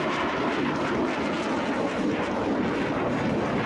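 Loud, steady jet noise from an F/A-18 Hornet-family fighter's twin engines at high power as the jet pulls up into a steep climb.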